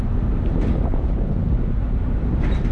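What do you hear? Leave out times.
Bus driving, heard from the driver's position: a steady low engine and road rumble.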